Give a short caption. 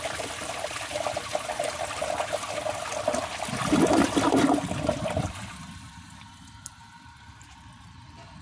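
1967 Gerber Mount Vernon toilet flushing properly, its siphon jet and trapway freshly cleared of mineral buildup. After a few faint clicks.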